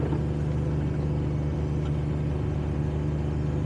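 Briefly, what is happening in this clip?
John Deere Gator 835R utility vehicle's engine and drivetrain running steadily at low speed, heard from inside the cab, while AutoTrac steers it through a steering ratio calibration.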